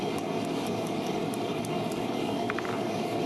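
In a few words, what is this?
hammer on anvil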